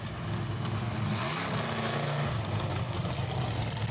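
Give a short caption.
A mega mud truck's big engine revving hard over and over.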